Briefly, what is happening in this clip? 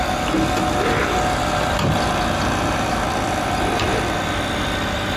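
Open-reel video tape recorder running, a steady mechanical hum and hiss, with three light clicks.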